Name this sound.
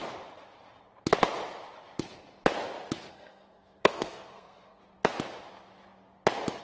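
fireworks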